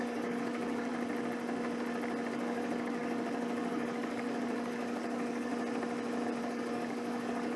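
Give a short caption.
Milling machine taking a facing cut with a carbide positive-rake insert face mill at about 720 rpm: a steady machine hum with the cutting noise, holding one even pitch throughout.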